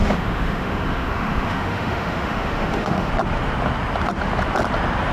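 Chevrolet Cruze fuel cap being screwed onto the filler neck, giving a run of short plastic clicks as it tightens, then the fuel door pressed shut with a sharper click near the end. Under it runs a steady rushing background noise.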